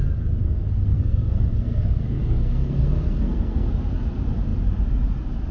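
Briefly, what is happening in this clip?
Street ambience with a steady low rumble of motor traffic.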